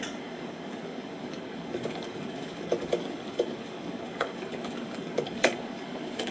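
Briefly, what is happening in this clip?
Slow, scattered key presses on a MacBook laptop keyboard.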